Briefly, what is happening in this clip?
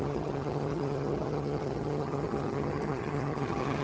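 Big rig's diesel engine and road noise heard from inside the cab while cruising at highway speed.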